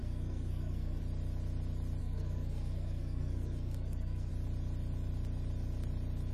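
A steady low hum, even and unchanging, with no other sound.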